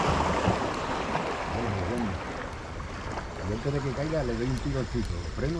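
Steady rush of sea water, with a man's voice talking indistinctly from about one and a half seconds in.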